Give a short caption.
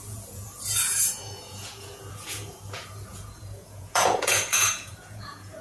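Stainless-steel kitchenware clinking: a steel slotted frying spoon knocking against a steel kadhai and a steel plate as crisp fried shankarpali pieces are tipped out onto the plate.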